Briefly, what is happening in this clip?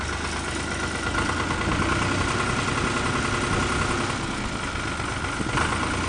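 1974 Long 350 diesel farm tractor engine running steadily at idle, heard at its lengthened vertical exhaust stack.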